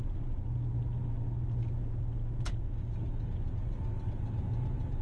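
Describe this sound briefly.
Western Star truck's diesel engine running steadily under way, a low drone heard inside the cab.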